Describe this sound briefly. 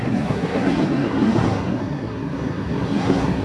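Freight train cars rolling past at close range: wheels clicking over rail joints.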